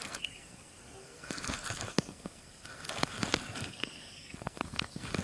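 Baitcasting reel being cranked as a hooked bass is reeled in: a run of irregular clicks and ticks.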